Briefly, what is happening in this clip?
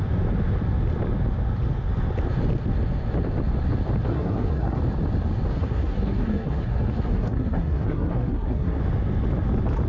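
Wind buffeting the microphone of a camera riding on a moving road bike: a steady, loud low rumble.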